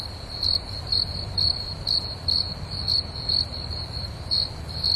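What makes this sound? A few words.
cricket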